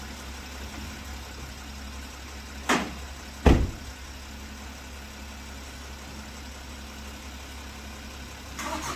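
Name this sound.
car engine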